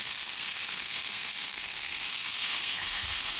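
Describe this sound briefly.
Sausages sizzling in a ridged cast-iron grill pan: a steady, high frying hiss with a few faint pops.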